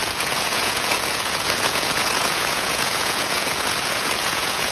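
Steady rain falling, a loud even hiss with no let-up.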